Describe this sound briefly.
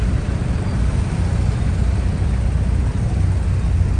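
Double-decker sightseeing bus driving through city traffic, heard from its open top deck: a steady low rumble of the bus and the road.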